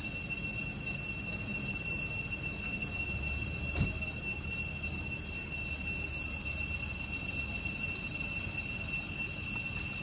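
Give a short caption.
Steady, high-pitched insect drone, a continuous whine that holds one pitch with no break.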